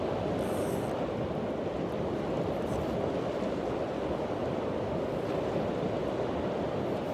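River water rushing steadily, an even unbroken roar of flowing current.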